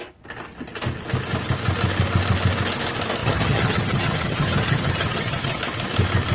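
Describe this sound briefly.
Domestic sewing machine stitching a seam through layered cotton fabric.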